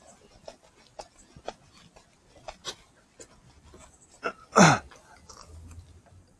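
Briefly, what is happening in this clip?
Small clicks and knocks of objects being handled.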